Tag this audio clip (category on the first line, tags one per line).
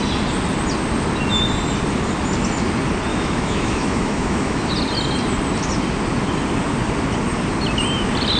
Soundscapes > Nature
alice-holt-forest
data-to-sound
sound-installation
raspberry-pi
Dendrophone
field-recording
modified-soundscape
soundscape
phenological-recording
artistic-intervention
weather-data
nature
natural-soundscape